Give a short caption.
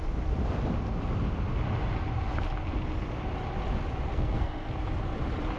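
Wind buffeting the microphone of a helmet- or body-mounted action camera on a delivery bicycle in motion, over a steady rumble of road and traffic noise. A faint hum comes and goes, and short clicks and knocks sound now and then.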